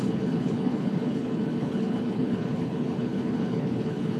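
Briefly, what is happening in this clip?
Steady jet engine and airflow noise inside an airliner's cabin on approach to land.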